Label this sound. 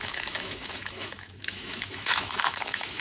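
foil wrapper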